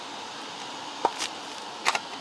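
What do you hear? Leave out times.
Garden hoes chopping and scraping into loose, stony soil, each stroke a short sharp knock.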